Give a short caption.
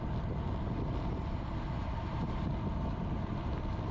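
Steady wind rush over a GoPro's microphone from riding a road bicycle at speed, with a faint steady hum underneath.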